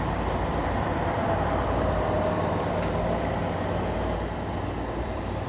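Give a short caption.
Siemens Desiro diesel multiple unit passing, its underfloor diesel engines running with a low steady drone.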